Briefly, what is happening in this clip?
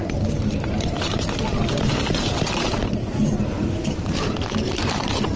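Soil crumbling and crackling as fingers scrape and pick it away from a potted lemon plant's root ball while it is being repotted, with scattered small ticks and crackles.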